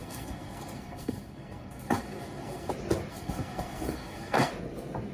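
Two sharp knocks about two and a half seconds apart, the second the louder, with a few light clicks between them: objects being handled and set down on a hard surface while preparing to open a cardboard box.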